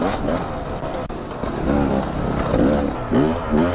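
Dirt bike engine revving up and down again and again while it is ridden over rough ground, with wind noise and rattling from the bike.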